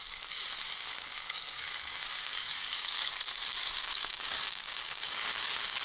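Egg sizzling in hot oil in a nonstick frying pan while a wooden spatula stirs and breaks it up.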